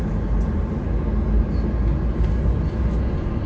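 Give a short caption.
Steady low rumble of a car's engine and road noise heard from inside the cabin as the car creeps forward in slow traffic.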